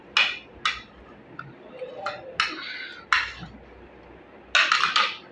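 Utensils scraping and clinking on a plate in a run of short strokes, the loudest cluster near the end.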